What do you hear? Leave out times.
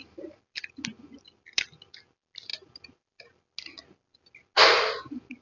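Close-up eating sounds of roast chicken being chewed: scattered wet clicks and soft chewing noises.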